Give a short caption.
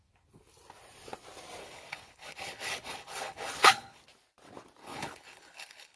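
Scraping and handling noise on rusty metal, broken by three sharp metallic knocks, the last two ringing briefly, as tools and parts are worked around a truck winch.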